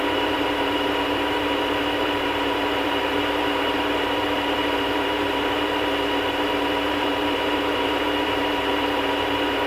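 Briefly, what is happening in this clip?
Telephone line held open on hold: a steady hum and hiss.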